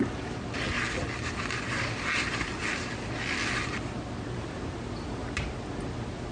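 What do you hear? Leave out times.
A few light knocks and rustles first.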